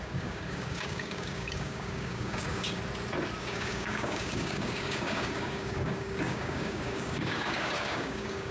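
Hitachi Zaxis 225 USLC excavator's diesel engine running steadily while the bucket scoops and dumps demolition rubble into a steel dump-truck bed: a string of sharp knocks and clatters of broken brick and concrete, with a longer rush of falling rubble near the end.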